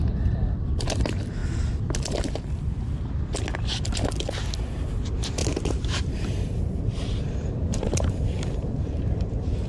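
Low steady rumble with irregular sharp taps and clicks of a freshly caught milkfish being handled on wet stone paving, loudest about five and a half and seven and a half seconds in.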